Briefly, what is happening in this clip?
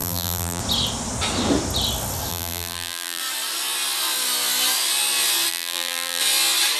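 Power tools cutting wood in several short shots: a Makita cordless circular saw cutting.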